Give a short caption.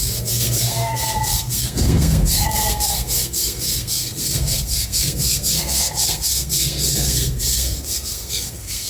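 A felt polishing pad rubbing by hand over a small brass vase coated in polishing paste: a soft, uneven rubbing with handling rumble.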